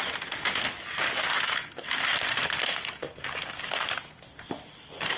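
Rustling and handling noise from stiff homespun cloth pieces and paper pattern sheets being lifted, turned over and laid down, in several irregular bursts. The loudest comes about two to two and a half seconds in.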